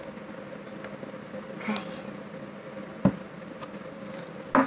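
A few light clicks and taps from a plastic toy figure being handled over a low, steady background hiss, the sharpest near the end.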